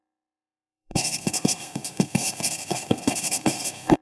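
An irregular run of clicks and scratchy noise, starting about a second in.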